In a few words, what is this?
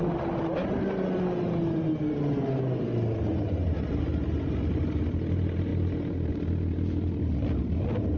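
motorcycle engine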